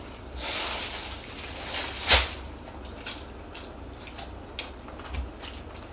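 Close-up eating sounds: jjamppong noodles being slurped and chewed, with a hissing slurp about half a second in and one sharp, loud slurp or smack just over two seconds in, followed by light scattered clicks.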